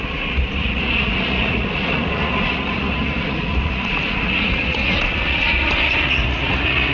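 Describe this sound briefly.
Outdoor background noise.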